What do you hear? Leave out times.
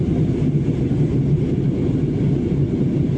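Steady cabin noise of a jet airliner in flight: a dense, even low drone of engines and rushing air, heard from inside the cabin.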